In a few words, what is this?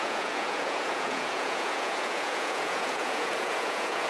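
stream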